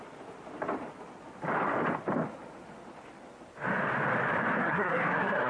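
Two short bursts of noise, then, about four seconds in, the loud, steady rushing rumble of a train running at speed begins.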